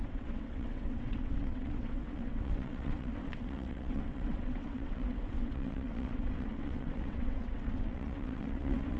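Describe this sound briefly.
Mountain bike rolling along a road: a steady tyre hum and wind rumble on the microphone, with a few sharp rattling clicks.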